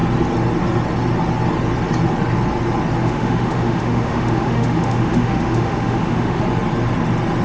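Steady mechanical hum with a low buzzing tone at an even level.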